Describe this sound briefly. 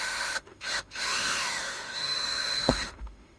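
DeWalt 20V cordless drill driving screws into the armrest's plastic base.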